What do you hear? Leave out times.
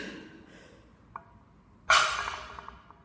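A weightlifter's forceful breathing through repeated heavy sumo deadlift reps.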